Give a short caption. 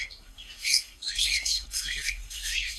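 Cockatiels calling in a cage: a dense stream of short, high chirps and whistles in bouts. These are their breeding-season mating calls.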